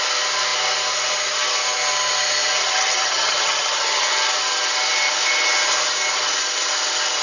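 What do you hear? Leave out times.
Band saw running and ripping a long wooden blank lengthwise, the blade cutting steadily through the wood.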